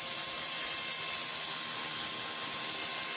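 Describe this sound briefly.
CopterX 450 electric RC helicopter hovering and flying low: a steady high-pitched whine from its electric motor and spinning rotor.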